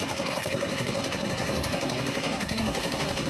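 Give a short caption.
The stationary engine driving a belt-driven ice crusher starts up.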